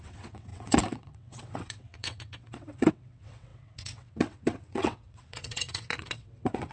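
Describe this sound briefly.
Model-plane packaging being opened and handled: irregular crinkling and rustling with sharp clicks and snaps.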